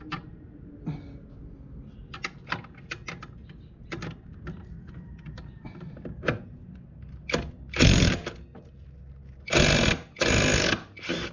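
Cordless impact wrench hammering in short bursts on the clutch bell nut of a Yamaha NMAX scooter's CVT, undoing the nut: one burst past the middle, two longer ones close together, and a short double burst near the end. Before the bursts, light metallic clicks and taps as the socket and parts are handled.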